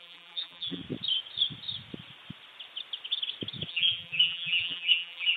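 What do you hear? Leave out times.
Small songbirds chirping and twittering faintly.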